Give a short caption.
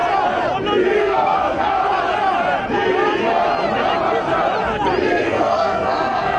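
A crowd of protesters and police shouting over one another during a scuffle. It is a dense, unbroken din of raised voices with no single voice standing out.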